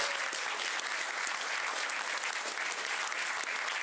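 Audience of guests applauding, loud and steady.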